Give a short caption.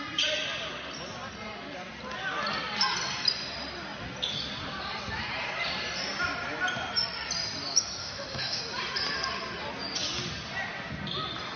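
A basketball bouncing on the court, with players and spectators calling out, all echoing in a large gym.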